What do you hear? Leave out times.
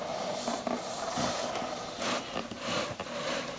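Cardboard board-game pieces being packed away by hand: paper and cardboard sliding and scraping, with scattered light knocks and taps.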